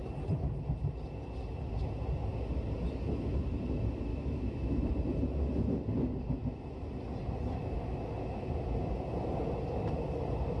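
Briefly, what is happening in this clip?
Tokyu 8500 series electric train running in express service, heard on board: steady wheel and traction motor running noise, with a thin steady high tone over it.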